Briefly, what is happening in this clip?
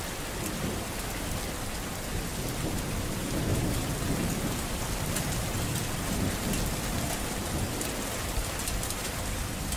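Steady rain in a windy storm, with uneven low rumbling throughout.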